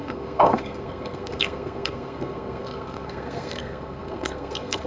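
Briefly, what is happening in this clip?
Close-up chewing and wet mouth sounds of eating soft, braised abalone.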